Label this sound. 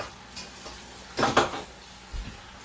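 dishes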